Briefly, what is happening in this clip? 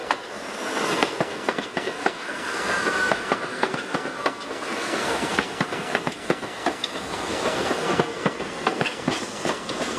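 R68 subway train running in on the express track, its wheels clicking over the rail joints, with a high whine sliding down in pitch as it slows.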